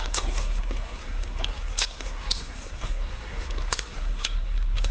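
Crisp fried stuffed flatbread crunching and crackling as it is bitten, chewed and torn apart close to the microphone, in a scatter of sharp crackles, over a steady low hum.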